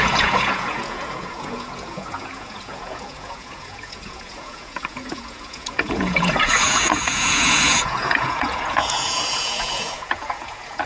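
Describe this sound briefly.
Scuba diver breathing through a regulator, picked up underwater.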